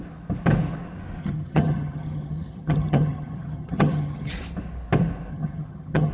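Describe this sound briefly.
Aerial fireworks going off.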